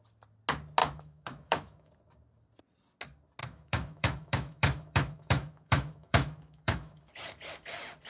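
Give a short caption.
Cordless drill driving screws to mount a bracket.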